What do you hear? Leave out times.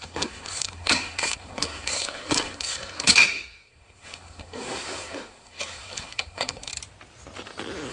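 Hand ratchet clicking as it is worked back and forth on a thread-locked Torx T50 bolt of a seat-belt pretensioner.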